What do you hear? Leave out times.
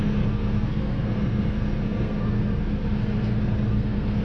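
Tractor engine running steadily, heard from inside the cab as a constant low drone with a steady hum.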